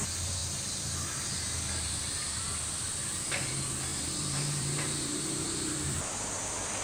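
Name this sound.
crow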